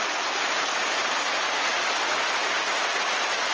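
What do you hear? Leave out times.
Heavy rain falling, a steady loud hiss.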